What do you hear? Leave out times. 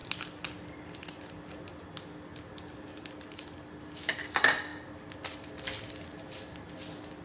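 Knife and utensil clicking, tapping and scraping against a bowl as sausage is cut up over noodles, in scattered irregular strokes with a few louder knocks, over a steady low hum.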